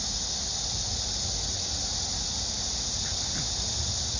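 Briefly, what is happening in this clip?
Outdoor summer ambience.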